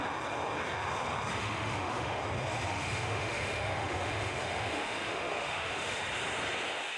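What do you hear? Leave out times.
Jet noise from a Lockheed Martin F-35A Lightning II's single Pratt & Whitney F135 turbofan on its takeoff run, starting abruptly with a heavy, deep rumble.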